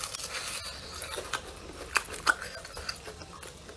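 Biting into and chewing a deep-fried brown-sugar glutinous rice cake close to the microphone, its crisp fried crust crunching in a run of many small sharp crackles.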